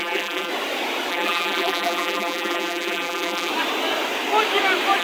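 Rushing water of a mountain stream cascading over rocks, a steady, unbroken rush.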